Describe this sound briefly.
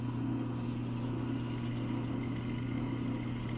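Drill press motor running with a steady hum while a 5/16-inch bit drills through an aluminum tube.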